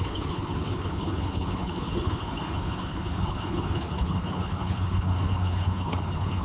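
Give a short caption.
Yellow conventional school bus's engine running steadily at low speed as the bus drives slowly past close by.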